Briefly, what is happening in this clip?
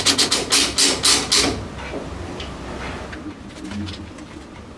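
Hand work on a motorcycle clutch lever and master cylinder at the handlebar.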